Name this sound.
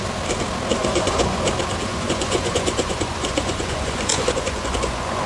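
felting needle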